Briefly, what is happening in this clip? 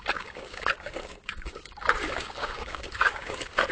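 Water sloshing and splashing unevenly as a plastic toy dump truck is washed clean of sand.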